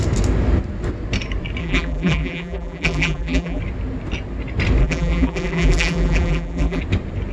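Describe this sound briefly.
Steel adapter of a crankshaft installer tool being screwed by hand onto the crank end of a two-stroke dirt-bike engine: runs of quick small metal clicks and scrapes.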